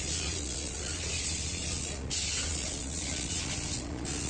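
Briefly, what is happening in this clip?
Steady engine-room machinery noise: a low hum under a strong high hiss.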